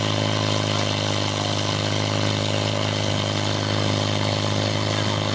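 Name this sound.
fire pump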